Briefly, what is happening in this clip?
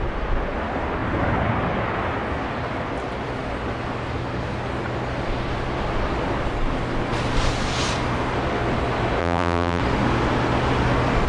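Jet engines of a twin-engine airliner just after touchdown, running loud as it rolls out and slows on the runway.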